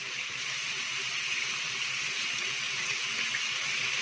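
Chicken pieces searing skin-side down in hot oil in a frying pan, a steady sizzle as they brown.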